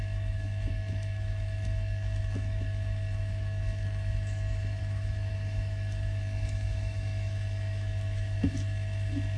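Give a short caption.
Steady electrical hum, strongest low down.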